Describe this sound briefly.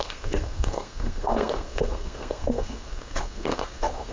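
Close-miked biting and chewing of a nut-studded financier, with irregular crisp crunches as the nuts break.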